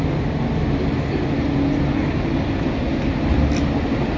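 Buses running at low speed, a steady low hum as a single-deck bus pulls slowly into its stand beside another bus.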